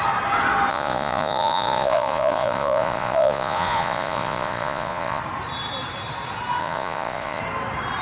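Athletic shoes squeaking on a hardwood volleyball court, a quick run of short squeaks about one and a half to three and a half seconds in, over the steady crowd chatter of a large hall.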